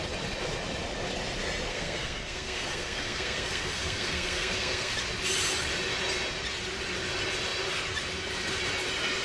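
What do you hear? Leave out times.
Heavy freight train's tank cars and boxcars rolling past close by: a steady rumble with the clickety-clack of wheels over the rail, and an even hum held throughout.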